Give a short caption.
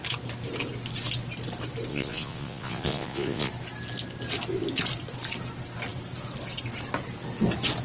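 Close, wet chewing and lip-smacking of a person eating saucy rice and chicken, with many small sticky clicks.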